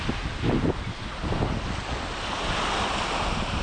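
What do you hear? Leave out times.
Wind rumbling steadily on the microphone, with small waves washing up onto a sandy shore in irregular swells.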